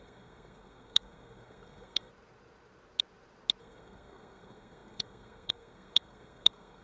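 Computer mouse button clicks: about ten sharp single clicks at uneven intervals, some louder than others, over a faint steady hiss.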